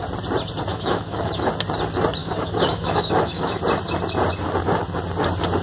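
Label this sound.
twig bundle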